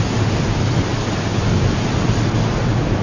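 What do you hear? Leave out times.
Niagara Falls: a dense, steady rush of falling water without a break.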